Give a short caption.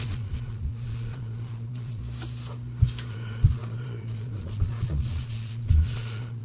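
Paintbrush scratching and dabbing acrylic paint on a paper plate and paper, in faint, short strokes.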